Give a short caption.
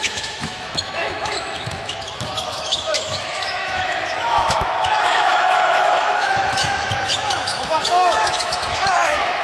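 Live basketball game sound in a large hall: the ball bouncing on the hardwood court amid voices calling out on and around the court.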